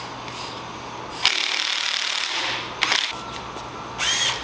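Handheld cordless power tool running in short bursts while fasteners at a motorcycle's handlebar clamp are worked: one run of about a second, a brief blip, then a spin-up with a rising whine near the end.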